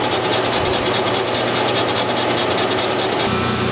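Big Monarch engine lathe turning with its chuck in reverse while a boring bar takes a 25-thousandths cut in a clutch-arm bore: a steady running and cutting sound with no chatter, the sign of a clean cut. Near the end the sound changes abruptly to a steady hum.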